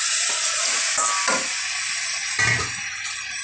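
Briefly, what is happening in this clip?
Raw chicken pieces sizzling as they go into the hot masala in an aluminium pressure cooker. A steady frying hiss runs throughout, with a few clinks of a steel spoon against the bowl and pot.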